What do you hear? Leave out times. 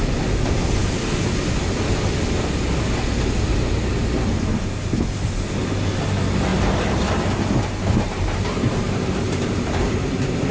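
Mitsubishi Fuso Fighter truck's diesel engine running steadily under way, heard inside the cab, with the hiss of rain and tyres on the wet road.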